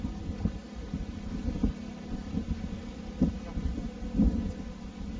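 Wind buffeting the microphone in uneven low rumbles and soft thumps.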